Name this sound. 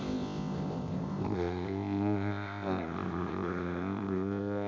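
car exhaust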